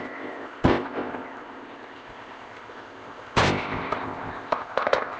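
Aerial firework shells bursting: single sharp bangs about three-quarters of a second and half a second in, a louder bang with a rumbling tail about three seconds in, then a quick run of crackling pops.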